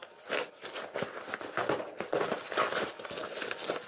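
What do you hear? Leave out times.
Rustling and crinkling of a handbag and its fabric lining being opened and rummaged through by hand, with many small irregular clicks and knocks.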